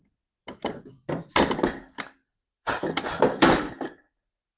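Wooden knocks and thunks as a workpiece and the miter gauge are handled and set down on a table saw's table. There are about a dozen sharp knocks in two clusters, the loudest near the end of each.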